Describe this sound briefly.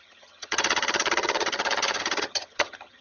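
Hammer blows on a metal cup washer held in a bench vise, folding its lip over a new tie bar bush.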